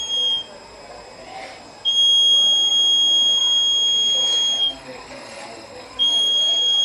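Piezo buzzer of a homemade water level indicator sounding a steady high-pitched tone in spells. It cuts off just after the start, sounds again for about three seconds and comes back near the end. It sounds whenever the probe wires touch the water and complete the circuit.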